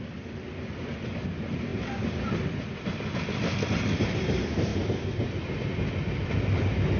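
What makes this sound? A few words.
train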